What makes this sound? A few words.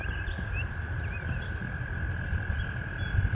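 frogs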